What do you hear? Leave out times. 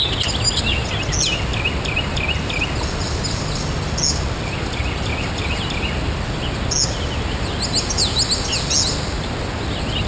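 Several songbirds singing on and off, short chirps and rapid trills, over a low steady background noise.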